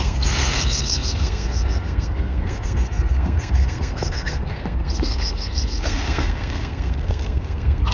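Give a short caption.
Rubbing and scraping handling noise from a handheld camera being carried.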